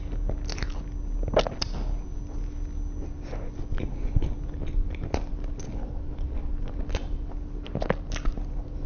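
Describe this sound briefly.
Close-miked eating: soft bites and chewing of cream-filled sponge roll cake, with many wet mouth clicks and smacks.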